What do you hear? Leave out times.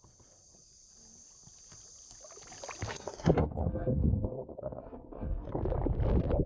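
Muffled water sloshing and rumbling as the camera is taken underwater during spearfishing, with irregular knocks.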